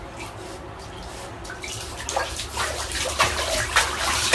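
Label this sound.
water splashing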